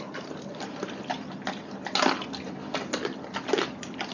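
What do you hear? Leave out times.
Doberman chewing and crunching through a whole raw chicken, bones and all, in irregular bites, over a steady low hum.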